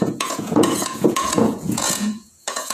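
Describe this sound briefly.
Spoon scraping and knocking against a bowl as khoya is scraped off it into a pot of grated carrot halwa: a quick run of scrapes and clinks.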